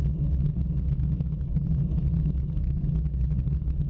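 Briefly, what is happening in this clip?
Steady low rumble of wind buffeting and road vibration picked up by a bicycle-mounted camera.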